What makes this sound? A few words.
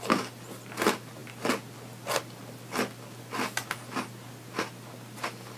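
chewing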